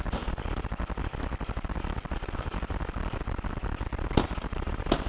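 Steady electrical buzz from a helmet camera's microphone, heavy in the low end, a recording fault of the camera setup. Near the end come two sharp paintball marker shots, about three-quarters of a second apart.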